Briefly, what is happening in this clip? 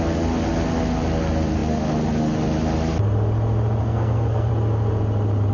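Airboat engine and propeller running loud at speed, the pitch rising and falling several times with the throttle.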